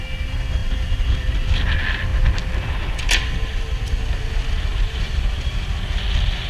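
A steady low rumble, with a brief rustle and then one sharp knock about three seconds in.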